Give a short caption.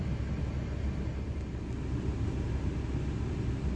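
Steady low rumble of a car idling, heard from inside the cabin.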